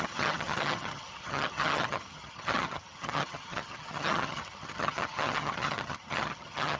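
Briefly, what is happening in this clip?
Bus travelling at speed, heard from its side window: continuous engine and road noise, broken by frequent irregular knocks and rattles.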